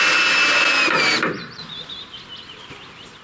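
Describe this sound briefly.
Corded electric drill driving screws into the wooden boards at the foot of a scaffold.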